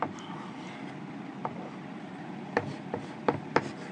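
Chalk tapping and scratching on a chalkboard as numerals and dots are written: a handful of sharp taps, most of them in the last second and a half.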